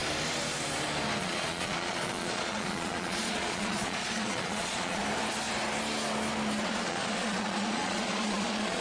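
John Deere turbo-diesel pulling tractor running flat out under load as it drags a weight-transfer sled. A loud, steady engine note that holds its pitch.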